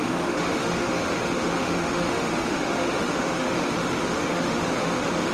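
Home-built heat pump water heater running, its air-conditioner compressor and radiator fan making a steady hum over an even rush of air while the unit heats a tank of water.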